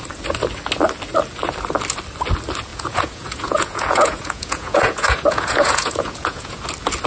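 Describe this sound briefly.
Guinea pigs chewing dry pellets: faint, rapid crunching and clicking as they eat from a bowl, with a few louder sharp clicks along the way.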